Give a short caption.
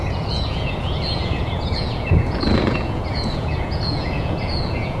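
Small birds chirping and singing in runs of short, quickly repeated high notes over a steady low background hum of outdoor noise.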